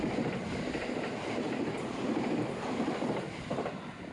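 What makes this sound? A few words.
train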